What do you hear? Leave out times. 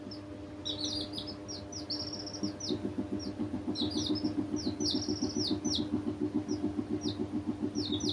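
Baby chicks peeping: short, high, falling notes in quick runs of two to five, repeated throughout over a steady low hum.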